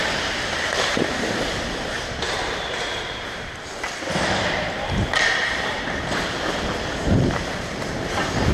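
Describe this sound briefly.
Ice hockey skate blades scraping and carving on the ice, close up as from a helmet-mounted camera, with scattered sharp clacks of sticks and puck.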